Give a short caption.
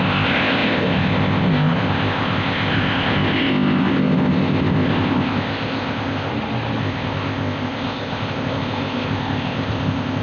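Metal lathe running while a PTFE rod is turned, its motor and gearing giving a steady low hum over a broad mechanical noise.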